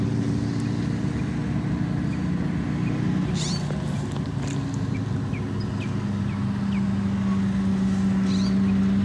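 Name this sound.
rail motor car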